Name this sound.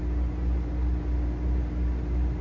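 engine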